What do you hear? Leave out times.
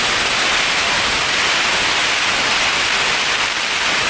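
Plasma cutting torch on a profile cutting machine, its arc cutting through steel plate with a steady loud hiss.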